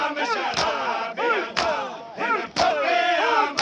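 A crowd of men chanting a noha in unison, voices rising and falling together, while they beat their chests in matam: a sharp chest-slap lands about once a second.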